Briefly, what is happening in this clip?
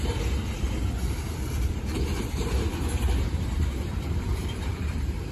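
Freight cars of a long CSX manifest train rolling steadily past close by: a continuous low rumble with wheels clacking over the rail joints and a few louder clanks.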